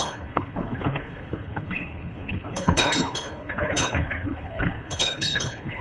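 A series of sharp, ringing clinks, several coming in quick clusters, over a fainter background murmur. The sound starts suddenly just after the start and cuts off abruptly at the end.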